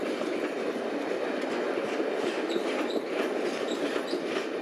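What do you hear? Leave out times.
Steady, loud rumbling noise of a vehicle in motion.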